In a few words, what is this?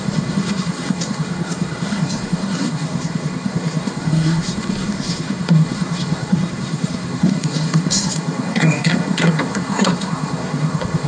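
tool clicks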